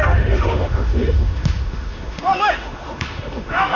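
Two sharp kicks of a football, about a second and a half apart, amid shouting from players and spectators at an open-air match. The shouting swells again near the end.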